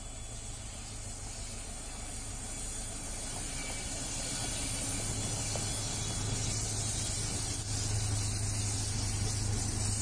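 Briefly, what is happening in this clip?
SM42 diesel-electric shunting locomotive running under load as it hauls a freight train past.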